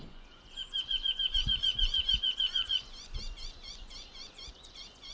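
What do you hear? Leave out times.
Yunnan nuthatch calling.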